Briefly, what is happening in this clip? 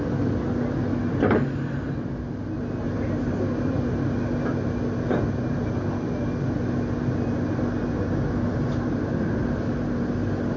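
Hong Kong Light Rail Phase III car in service: steady running rumble with a constant hum.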